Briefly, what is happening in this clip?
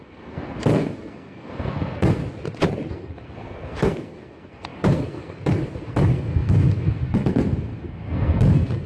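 Aerial firework shells bursting: sharp bangs, each with a rumbling echo.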